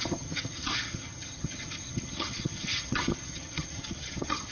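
Tennis ball being struck and bouncing on a hard court: a few separate sharp pops and knocks, the loudest near the end, over a steady high hiss.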